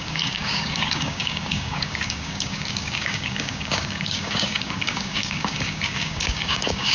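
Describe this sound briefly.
Small dog eating from a bowl: faint, irregular chewing and crunching clicks.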